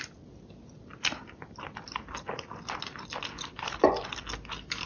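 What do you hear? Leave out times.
Close-miked eating sounds: first wet chewing of a spicy saucy dish as separate sharp clicks and smacks, several of them loud.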